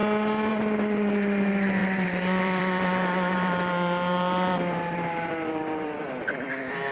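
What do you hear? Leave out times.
TKM two-stroke kart engine at racing speed, heard on board: its pitch climbs on each straight and drops off into the corners, several times over.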